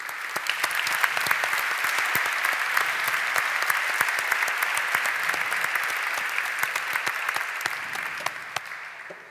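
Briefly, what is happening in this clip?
Audience applauding.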